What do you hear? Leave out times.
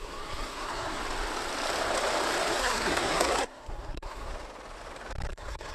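Jeep Wrangler Unlimited on rubber snow tracks driving over packed snow: a rushing track-and-snow noise that grows louder.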